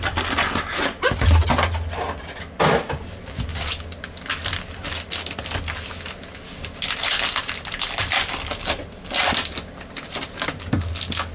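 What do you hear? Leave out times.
Foil wrappers of Panini Prizm basketball card packs being torn open and crinkled by hand: a run of sharp rips and crackles.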